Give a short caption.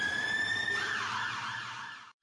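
Fire engine siren in a slow wail.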